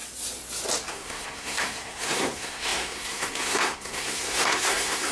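Latex 260 modelling balloons rubbing and squeaking against each other and the hands as they are twisted and handled, in a series of short, irregular rubbing sounds.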